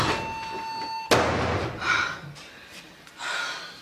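An interior door slammed shut hard, a single heavy bang about a second in.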